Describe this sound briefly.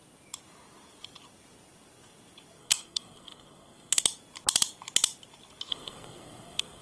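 Bakelite Allcock Aerialite centrepin reel being handled: a scattering of sharp clicks and knocks from the reel's parts.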